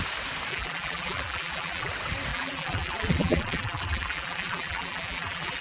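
Steady rushing of sea water, with two brief low thumps, one at the start and one about three and a half seconds in.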